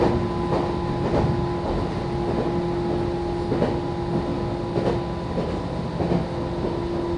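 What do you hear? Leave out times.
Meitetsu electric commuter train running at steady speed, heard from inside the car: a steady whine from the motors and gears over rumble, with regular clacks of the wheels over rail joints.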